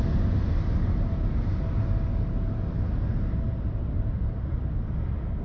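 Boeing 777-300ER jet engines at takeoff power: a loud, deep rumble with a faint steady whine, slowly fading as the airliner climbs away.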